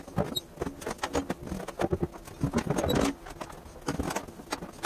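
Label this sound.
rototiller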